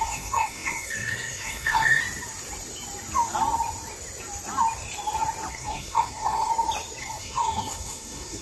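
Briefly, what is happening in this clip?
Animal calls.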